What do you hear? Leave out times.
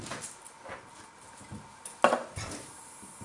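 Metal cutlery clinking and a ceramic bowl knocking on a countertop: several separate clinks and knocks.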